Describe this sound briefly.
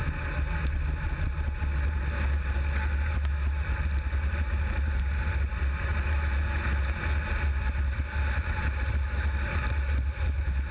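Loud, steady wind buffeting on the microphone of a handlebar-mounted GoPro HD2 on a road bike, a deep rumble with a hiss over it, along with the rumble of the tyres on the tarmac.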